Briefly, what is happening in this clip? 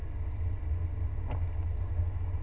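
Car driving on a rain-wet road, heard from inside the cabin: a steady low rumble of road and engine noise.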